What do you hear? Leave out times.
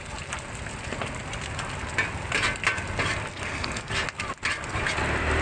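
Metal spatula scraping and clicking against a large steel wok as noodles are pushed around, over the sizzle of frying food.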